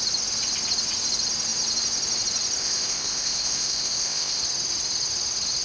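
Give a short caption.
Steady chorus of field insects, crickets or katydids, trilling continuously at a high pitch. A few faint ticks come through it.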